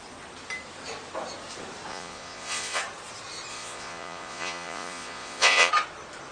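A few light clinks as a glass and a plate are set down, then, about five and a half seconds in, three quick clanks with a brief ring as the metal lid is lifted off a cooking pot.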